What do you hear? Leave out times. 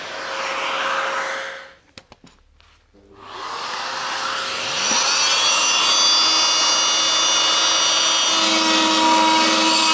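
Oscillating multi-tool with a segment blade grinding the grout out of a tile joint, giving a steady high buzz over the steady rush of a dust extractor.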